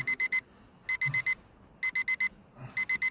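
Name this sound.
phone alarm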